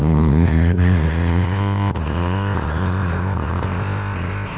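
190cc pit bike's single-cylinder four-stroke engine running at a steady, held throttle, its pitch wavering slightly. A few short knocks come through over it.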